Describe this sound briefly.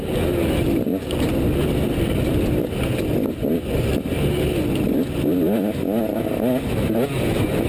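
Enduro dirt bike engine revving up and down with the throttle as it rides over a rocky trail, heard from a helmet-mounted camera, with frequent knocks as the bike bounces over the rocks.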